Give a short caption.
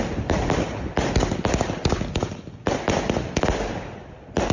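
Funke Weissblinker-Rot firework firing: a rapid, dense string of shots and bursts.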